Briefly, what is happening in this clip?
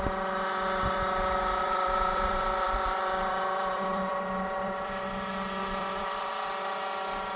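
Forklift hydraulic pump running steadily to power a clamp-on drum rotator as it turns a steel drum over.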